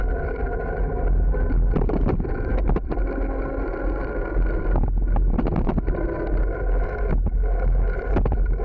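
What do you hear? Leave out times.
A bicycle rolling fast on a paved street, with heavy wind buffeting on the microphone and road noise.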